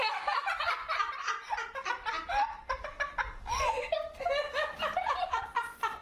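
A girl laughing hard: a long run of high-pitched laughs in quick bursts.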